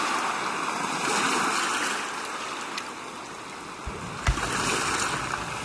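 A rushing noise that swells and fades, with one sharp click about four seconds in.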